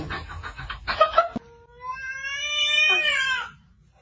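A cat calling: rough, noisy sounds for the first second and a half, then one long drawn-out call that rises a little and falls away, dying out about half a second before the end.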